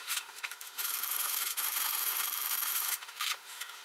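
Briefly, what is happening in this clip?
Hand file rasping on a forged iron door handle held in a vise, filing away metal around the key pin so the bolt can pass through.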